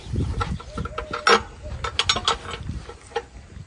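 Metal clicks and clanks from a combine harvester's cast-metal hub assembly being worked by hand with a bar, with one loud clank about one and a half seconds in and a run of lighter clicks after it.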